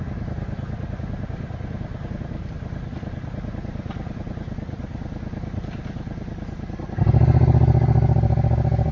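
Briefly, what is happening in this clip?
Insects trilling in a fast, even pulse with a few short, falling bird chirps.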